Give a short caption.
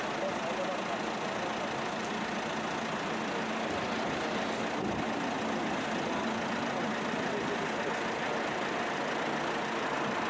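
Steady idling of a vehicle engine mixed with the indistinct voices of people standing around.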